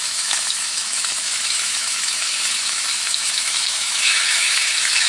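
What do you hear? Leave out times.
Chuck roast searing in butter in a hot braising pan: a steady sizzle of hot fat.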